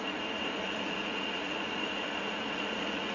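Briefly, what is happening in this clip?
Metal lathe turning at low speed while a carbide boring bar roughs out a bore: a steady machine hum with a constant high whine over the cutting noise.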